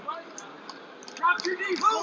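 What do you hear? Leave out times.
Coaches shouting from the mat side.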